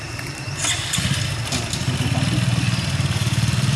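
A small engine running steadily, getting louder about a second in.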